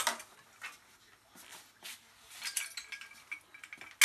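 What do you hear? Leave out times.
Steel axle stands clanking on a tile floor as they are set under an ATV's axle, with their posts and safety chains clinking: a few sharp metallic knocks.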